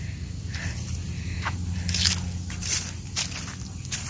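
Footsteps squelching through waterlogged, flooded lawn grass, several steps in turn, over a low steady rumble.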